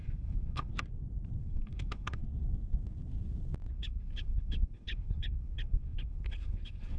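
Prairie dog alarm calls: short, high chirps, a few at first, then a steady run of about three a second from about three and a half seconds in, over a low wind rumble on the microphone.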